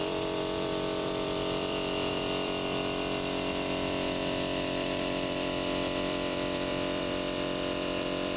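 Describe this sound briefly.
Air pump of an Armfield TH5 expansion apparatus running steadily, drawing the small cylinder down toward vacuum: an even mechanical hum made of several steady tones.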